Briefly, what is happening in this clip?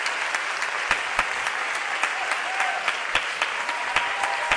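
Theatre audience applauding, with a few cheers over the clapping. The applause slowly dies away.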